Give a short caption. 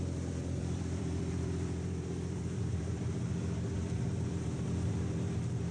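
A riverboat's inboard engine running steadily under way, a low even drone.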